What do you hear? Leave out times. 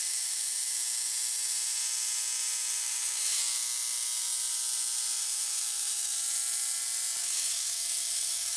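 Rotary-spark-gap Tesla coil running continuously: a steady, loud electric buzz with a strong hiss, its pitch drifting slightly, as small sparks arc between its two stacked toroids.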